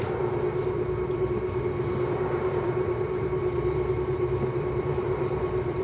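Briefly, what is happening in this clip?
A steady mechanical hum, a constant mid-pitched tone over a low rumble, from a motor or engine running.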